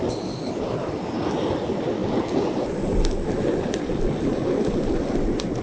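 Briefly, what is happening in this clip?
Butane gas torch running with a steady roar as it lights kindling, with a few sharp crackles from the twigs catching.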